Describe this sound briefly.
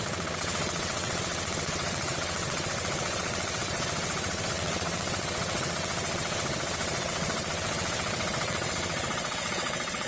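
Small air-cooled engine of a homemade rotary well-drilling rig running steadily as it turns the drill pipe, a loud, rapid, even chugging.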